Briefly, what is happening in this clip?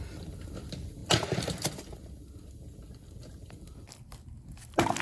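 Dry wood being broken and handled on stones: about half a dozen loud, sharp cracks of snapping branches, with smaller knocks and rustles between them.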